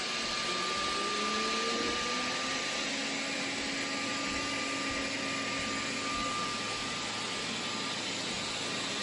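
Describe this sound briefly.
Robot vacuum cleaners running on carpet, the Roborock S5 closest, making a steady whir with a thin high whine.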